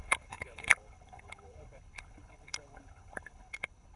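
Muffled sound from a camera held underwater: a series of sharp clicks and knocks, the loudest three in the first second, then lighter ones every half second or so, over a low water rumble.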